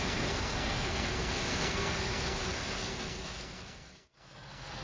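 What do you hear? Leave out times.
Norfolk Southern freight locomotive passing close, engine running under a steady high wheel squeal, sounding its multi-tone air horn in four groups of short blasts.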